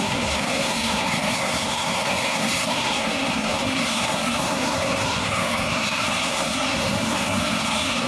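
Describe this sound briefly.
Claas Jaguar 970 forage harvester chopping maize, its MAN V8 engine running steadily under load with a slight wavering in pitch.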